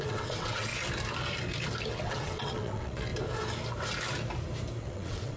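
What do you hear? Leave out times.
A ladle stirring milk with sugar, almonds and raisins in a non-stick pot, making irregular scrapes and light knocks against the pot, over a low steady hum. The sugar is being stirred into the milk to dissolve it into a syrup.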